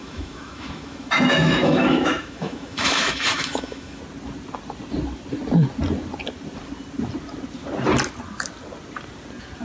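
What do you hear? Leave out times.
Close-up chewing and biting of pizza in scattered short bursts of mouth noise.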